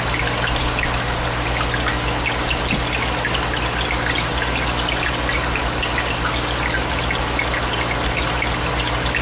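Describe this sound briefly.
Steady trickling and splashing of running water, flecked with small drips, over a low steady hum.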